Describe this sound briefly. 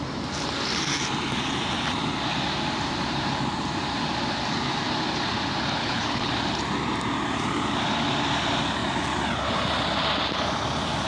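Diesel engines of parked fire engines idling, a steady low drone that grows gradually louder.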